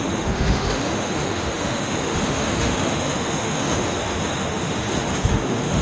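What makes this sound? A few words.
rapids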